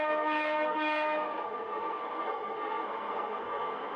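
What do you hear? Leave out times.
HO scale model diesel locomotive's sound decoder.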